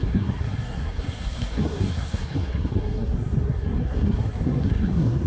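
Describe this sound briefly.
Turbine engine of a large radio-controlled Eurofighter Typhoon jet model in flight.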